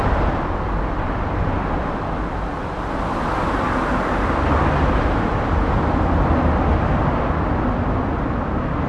Traffic in the tunnel underneath the TKS steel works at Duisburg Bruckhausen
Duisburg, Germany, 6 July 2011